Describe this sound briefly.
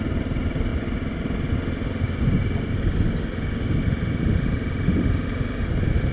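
Honda CRF250 Rally's single-cylinder engine running as the motorcycle rides along a sealed road, under a heavy, fluctuating low rush of wind and road noise.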